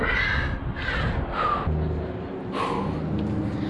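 A bird's harsh, cawing calls, about four in quick succession, with a low steady hum coming in about halfway through.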